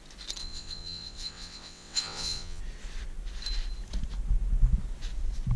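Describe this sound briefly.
Metal climbing gear, carabiners and a cam, clinking and jingling in scattered light clicks as it is moved along a granite crack.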